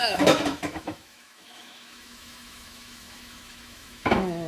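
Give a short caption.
Sliced vegetables and tofu sizzling in a frying pan, simmering in a little added water.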